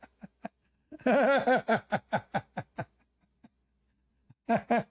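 A man laughing in two runs of quick, rhythmic 'ha' pulses: the first starts about a second in and lasts about two seconds, and the second comes near the end.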